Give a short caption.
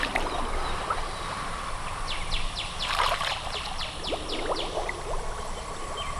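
Legs wading through shallow water, sloshing and splashing.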